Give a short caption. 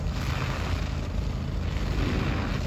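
Steady low rumble of an idling motorboat engine.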